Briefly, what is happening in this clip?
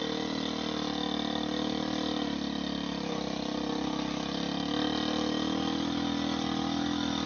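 Engine of a loaded farm three-wheeler truck running steadily as it drives slowly along a dirt path.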